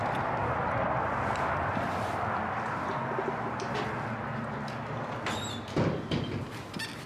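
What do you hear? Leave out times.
Steady outdoor noise that slowly fades.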